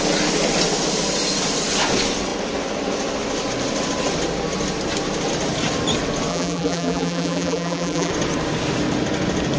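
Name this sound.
trolleybus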